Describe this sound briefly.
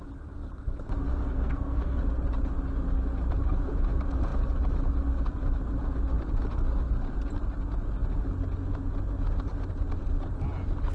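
Four-wheel drive's engine and tyres rumbling steadily, heard from inside the cab while driving slowly cross-country over sand and scrub.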